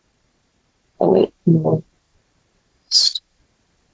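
A person's voice making a short two-part voiced sound, like a murmured "mm-hmm", about a second in, on an otherwise silent call line. Near the end comes a brief high hiss, like a breath or a sibilant.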